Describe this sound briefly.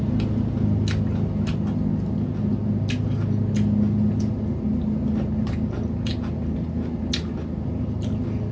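A person chewing food close to the microphone.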